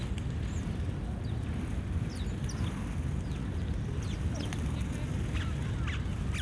Berlin Tempelhof Birds
dozens of sparrows fluttering on fence, in the bushes, around birdseed, at one of the many little sanctuaries at tempelhof